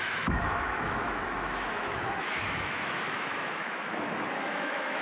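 Ice hockey play in an indoor rink: skates scraping on the ice over a steady echoing hum of the arena. A short scraping hiss leads into a sharp knock about half a second in, and a few lighter clicks of sticks and puck follow.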